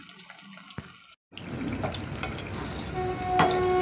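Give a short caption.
Banana bajjis deep-frying in hot oil: a steady bubbling sizzle with crackles.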